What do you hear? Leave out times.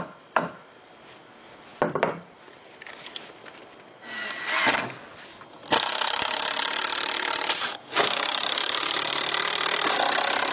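Pine boards knocked and set into place a few times.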